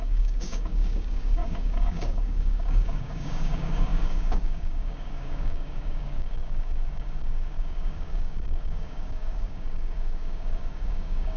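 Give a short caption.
Mercedes-Benz Unimog's diesel engine and drivetrain rumbling steadily inside the cab as the truck drives slowly over rough ground.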